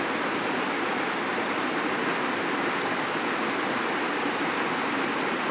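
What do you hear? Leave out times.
Shallow river rushing over a stony bed in a riffle: a steady, unbroken rush of water.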